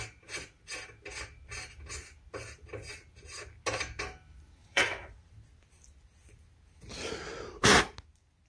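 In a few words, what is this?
thread scrubbing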